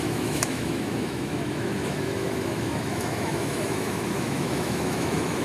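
Steady low rumble of outdoor street background noise, like distant traffic, with a faint tick about half a second in.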